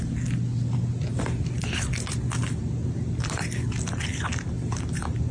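Domestic cat right at the microphone, purring low and steadily, with scattered soft clicks and smacks of its mouth.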